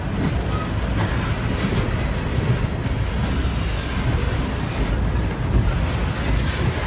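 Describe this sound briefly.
Empty Norfolk Southern coal hopper cars rolling slowly past, wheels clattering and clicking over the rails in an irregular rhythm over a steady rumble.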